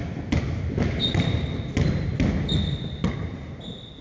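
Basketballs bouncing on the sports hall's wooden floor: about five sharp bounces at an uneven pace. In the second half come three short, high squeaks.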